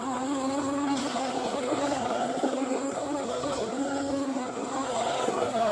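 Kite sendaren (bow hummers) droning in the wind: a steady drone made of several held pitches that waver slightly.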